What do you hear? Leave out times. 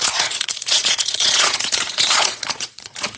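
A foil trading-card pack wrapper being torn open and crinkled by hand.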